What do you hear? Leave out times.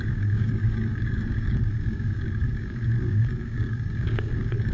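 Wind rushing over a handlebar-mounted camera's microphone and the low rumble of bicycle tyres rolling fast downhill on an asphalt road, with a steady faint high whine and a couple of brief rattles over bumps.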